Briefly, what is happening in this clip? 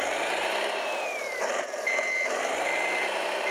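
1/14-scale RC Mercedes-Benz Arocs 8x8 dump truck reversing with a trailer: its sound module gives a steady, regular reversing beep over a motor sound that rises and falls in pitch again and again as it manoeuvres.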